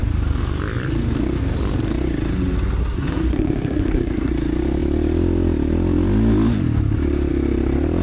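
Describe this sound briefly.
KTM SX-F four-stroke motocross bike engine revving hard and easing off again and again as it is ridden around the track.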